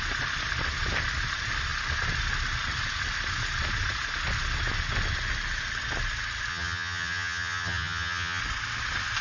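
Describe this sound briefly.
BMW R1200GS boxer-twin engine running steadily while riding, with a constant low rumble under steady wind and road hiss.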